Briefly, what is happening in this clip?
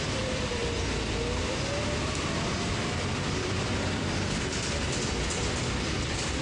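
A 2020 Gillig BRT 40-foot transit bus under way, heard from inside: a steady low rumble.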